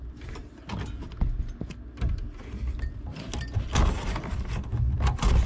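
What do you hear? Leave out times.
Hand-work noises inside an air handler cabinet.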